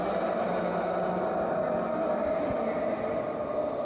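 Indistinct murmur of many voices at a steady level, no single voice standing out.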